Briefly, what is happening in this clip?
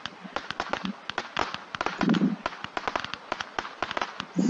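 Rapid-fire Roman candles shooting.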